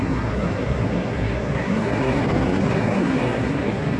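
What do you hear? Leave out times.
Ocean surf.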